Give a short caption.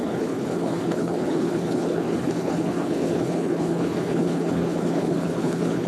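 Cabin noise of a Bombardier Dash 8 Q400 turboprop on its landing approach: the steady drone of its Pratt & Whitney PW150A engines and six-bladed propellers, heard from inside the cabin, with a steady low hum tone over the rushing noise.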